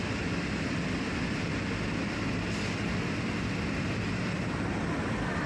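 Taipei Metro Wenhu line rubber-tyred train, heard as a steady, even rumble and hiss with a faint low hum underneath.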